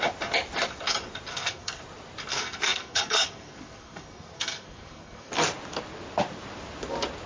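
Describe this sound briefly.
Irregular small metallic clicks and clinks of a screwdriver and the mounting hardware of a chrome grab rail being worked on a Vespa scooter.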